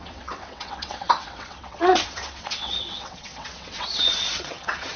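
Pointer puppies lapping from a shallow clay bowl, a run of soft wet clicks from their tongues and mouths. One puppy gives a short whimper about two seconds in, and two thin high chirps come near three and four seconds.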